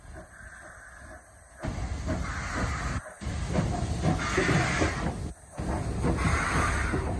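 Victorian Railways R-class steam locomotive R766 rolling slowly past at close range, letting off loud hissing steam from about one and a half seconds in until shortly before the end, cut by two brief gaps.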